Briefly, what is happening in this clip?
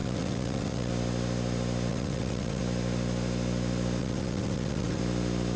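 A steady low hum made of several even tones with a faint hiss over it, unchanging throughout.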